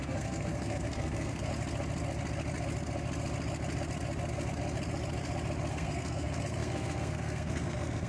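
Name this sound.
engine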